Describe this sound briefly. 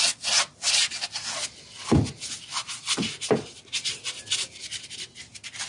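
Irregular rubbing strokes of a car's inner wheel arch being scrubbed by hand.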